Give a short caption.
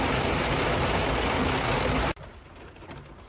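Rain on a Jeep Wrangler, heard from inside the cabin.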